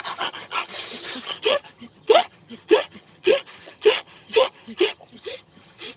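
Wet chewing and smacking noises from eating roast chicken. From about one and a half seconds in comes a run of about ten short, rising vocal yelps, roughly two a second, made while eating.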